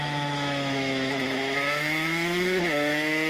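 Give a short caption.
Aprilia RS125's two-stroke single-cylinder engine, bored out to 144cc, running hard on track: the pitch sags and climbs as the bike brakes into corners and drives out, with several sudden jumps in pitch as gears are changed down and up.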